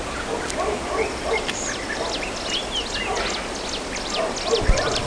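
Ambient small birds chirping in many quick, short, high calls, with a soft low thump near the end.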